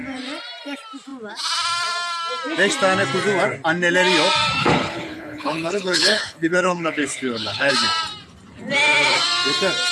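Sheep and lambs bleating: many overlapping, quavering calls from the flock, with a long loud call about two seconds in and another near the end.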